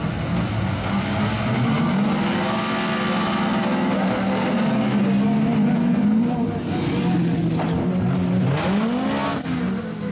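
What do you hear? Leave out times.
Several bilcross race cars' engines revving hard at full throttle, pitch climbing and dropping again and again as the drivers shift gears and lift for corners, with tyre noise on the loose surface.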